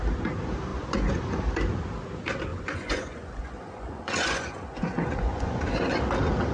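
Hard plastic parts of a mini food processor clicking and knocking as the motor handle is pushed onto the chopper lid. Scattered sharp clicks, the loudest about four seconds in.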